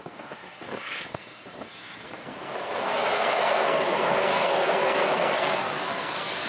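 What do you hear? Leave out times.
F/A-18 fighter's jet engines.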